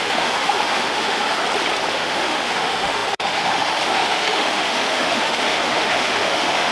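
Spring-fed stream running steadily over rocks, a constant rush of water, with the water breaking around a metal pot held in the current. The sound cuts out for an instant about three seconds in.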